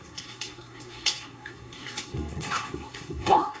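Bath water sloshing in a tub around a baby, with light clicks of plastic bath toys being handled. A louder swish of water comes about two-thirds of the way through.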